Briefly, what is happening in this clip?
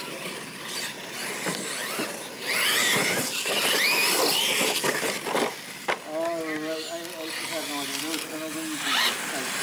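Battery-electric Losi LMT radio-control monster trucks racing on a dirt track: the motor whine rises and falls in pitch as they accelerate and let off, over tyre and dirt noise, with a few sharp knocks along the way.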